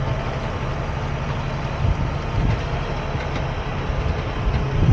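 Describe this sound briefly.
Semi truck's diesel engine running at low speed while reversing a trailer.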